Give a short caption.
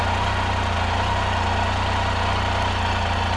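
Triumph Tiger 800's inline three-cylinder engine idling steadily.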